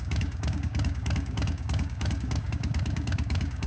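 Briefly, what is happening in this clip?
2021 Harley-Davidson Iron 1200's air-cooled 1200 cc V-twin starting from cold through Vance & Hines Shortshots exhaust.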